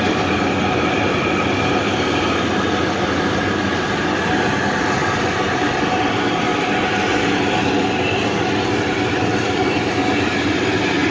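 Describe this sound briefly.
Ferry underway: the steady rumble of its engines mixed with the rush of the churning wake.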